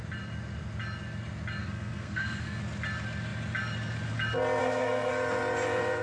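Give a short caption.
Union Pacific diesel freight locomotives approaching and passing close by with a steady low rumble. The air horn sounds.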